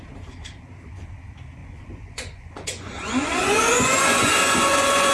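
Two clicks, then an electric air pump motor starts about two and a half seconds in, its whine rising in pitch as it spins up and then running steadily with a rush of air, inflating the air bed.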